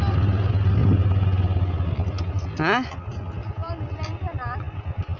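Small motorcycle engine running under steady throttle, then dropping to a lower, uneven putter about two and a half seconds in as the throttle is eased.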